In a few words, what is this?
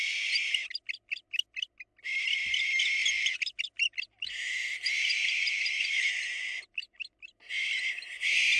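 barn owl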